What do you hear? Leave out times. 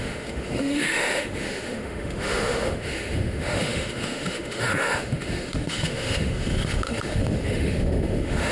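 Wind buffeting the microphone of a camera on a moving bicycle, over a low rumble of tyres on the road.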